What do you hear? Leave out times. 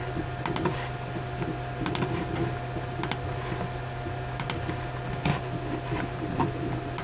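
Scattered computer mouse clicks, some in quick pairs, over a faint steady electrical hum.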